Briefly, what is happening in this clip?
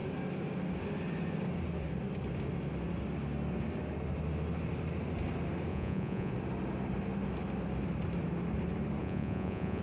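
Inside a moving city transit bus: steady engine drone and road noise.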